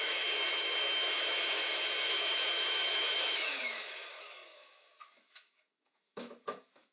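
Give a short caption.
Small electric air pump sucking the air out of a 6-foot vinyl beach ball, running steadily with a high whine.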